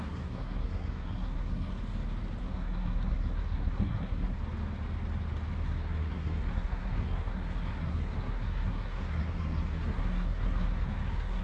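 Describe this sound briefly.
Class 142 Pacer railbus's underfloor diesel engine running close by.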